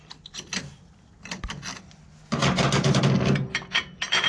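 Clutch friction discs and steel plates being pulled by hand out of a Harley-Davidson Shovelhead's clutch basket. It starts with a few light metallic clicks, then from about halfway through there are a couple of seconds of dense clattering and scraping as the plates slide against each other and the basket.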